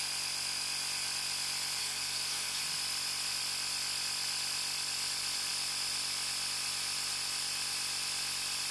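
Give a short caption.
Workzone Titanium 20V cordless air compressor running steadily while it pumps air into a car tyre through the valve, a constant motor-and-pump buzz.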